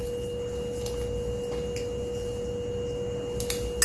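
A steady pure tone hums without change over a low rumble, with a few faint light clicks.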